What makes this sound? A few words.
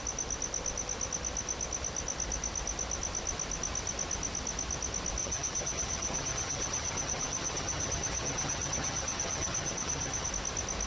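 insects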